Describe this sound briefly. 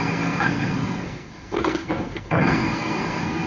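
Hand tool scraping and carving a pommel blank.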